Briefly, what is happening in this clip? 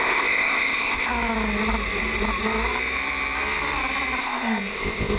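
Small open-wheel single-seater race car's engine heard from on board, revving up and dropping back again and again, about a dozen times, as it accelerates and brakes around the corners.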